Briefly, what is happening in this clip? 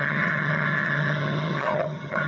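Men talking in an old, low-fidelity recorded interview, the voices thin and muffled over a steady low hum.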